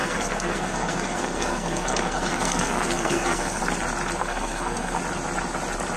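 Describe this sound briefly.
Eggplant curry boiling briskly in an open metal kadai: a steady bubbling with many fine pops.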